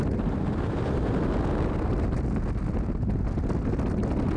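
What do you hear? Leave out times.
Loud, steady rush of freefall wind buffeting the microphone during a skydive.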